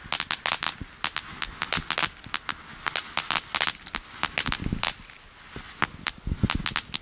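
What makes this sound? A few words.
fountain firework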